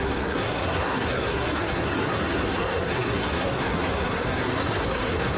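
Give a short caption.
Shallow mountain river flowing steadily over a gravel and stone bed, a continuous rushing babble.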